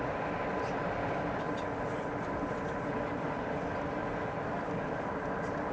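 Cabin noise inside a KTX-Sancheon high-speed train running at about 300 km/h: a steady, dense rumble with a faint steady whine over it.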